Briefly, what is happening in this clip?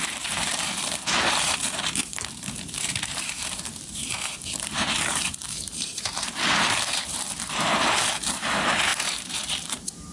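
Dry, crumbly concrete lumps crushed and rubbed apart by bare hands in loose grit: a dense, irregular run of gritty crunches and crackles.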